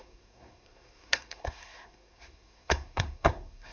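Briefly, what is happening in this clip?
A cardboard product box handled and opened with leather-gloved hands: rubbing and scraping of card, with scattered sharp taps and knocks as it is turned over, set down and its flaps and inner tray worked.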